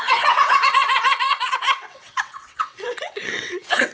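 Boys laughing hard: a loud, high-pitched, rapidly repeating cackle for about the first two seconds, then shorter, broken laughs.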